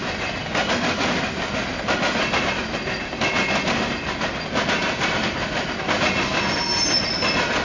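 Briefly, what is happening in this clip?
Steel coal hopper cars of a freight train rolling past, their wheels clacking in a steady rhythm over the rail joints.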